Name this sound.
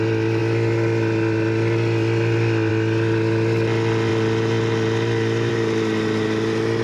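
outboard motor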